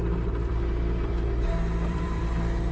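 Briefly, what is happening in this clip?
New Holland 328 skid steer's diesel engine running steadily with a loaded bucket of manure.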